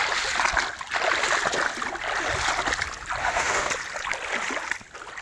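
Hooked snakehead fish thrashing at the water surface on a fishing line, splashing continuously.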